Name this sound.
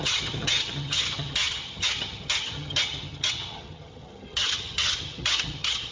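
ratchet wrench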